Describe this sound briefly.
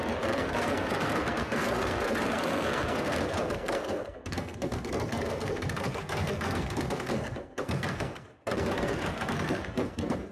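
Firecrackers packed inside a burning Dussehra Ravana effigy going off in a loud, rapid, continuous crackle of bangs.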